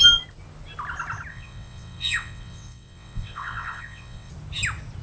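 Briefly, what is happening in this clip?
Saddleback (tīeke) calling.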